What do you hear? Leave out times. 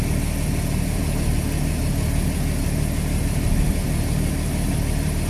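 A car engine idling steadily nearby, a low even hum with no change.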